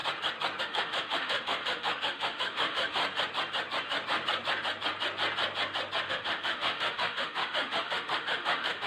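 Toka fodder-cutting machine running and chopping green fodder, its flywheel-mounted blades striking in a fast, even rhythm of several chops a second.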